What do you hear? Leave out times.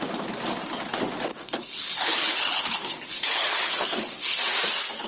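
Racing pigeons pecking grain in a wooden basket: a dense patter of small clicks and rattling seed.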